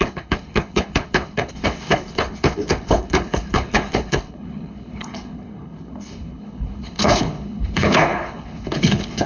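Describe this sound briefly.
Kitchen knife chopping vegetables on a cutting board, the blade knocking the board.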